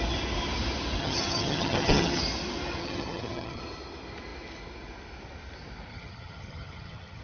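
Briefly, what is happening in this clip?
Freight cars rolling past on the rails: a steady heavy rumble and clatter of steel wheels.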